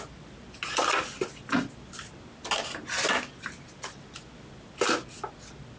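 Trading cards being handled during a pack break: a handful of short rustles and flicks as cards slide against each other, the loudest about half a second in and again around three seconds in.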